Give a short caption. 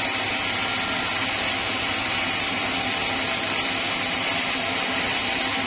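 Band sawmill blade cutting lengthwise through a large teak log: a steady, unbroken sawing noise of blade in wood.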